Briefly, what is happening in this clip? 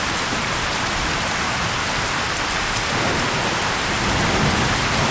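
Heavy rain and gusting wind of a thunderstorm: a loud, steady wash of noise with a shifting low rumble.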